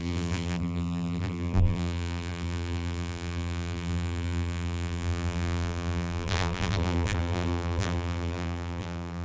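A low, steady rumble like a car engine running, with a sharp click about one and a half seconds in and a few more clicks between about six and a half and seven and a half seconds in.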